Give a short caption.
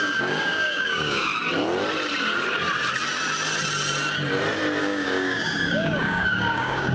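A car spinning donuts with its tyres squealing continuously on the pavement.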